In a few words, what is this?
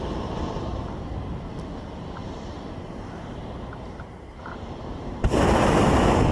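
balloon burner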